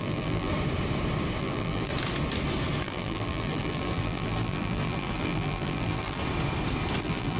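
Steady low rumble of background noise, with a few light clicks and crackles from cardboard-backed battery blister packs being handled.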